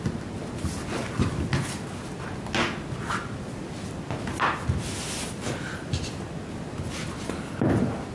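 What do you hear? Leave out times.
Leather pieces being handled and set down on a cutting mat: scattered light taps, rubbing and sliding.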